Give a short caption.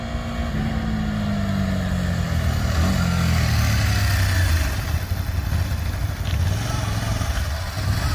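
1987 Honda VT250 Spada's 250 cc V-twin on its stock exhaust, ridden by: the engine pitch rises and falls again and again as the rider accelerates, changes gear and slows.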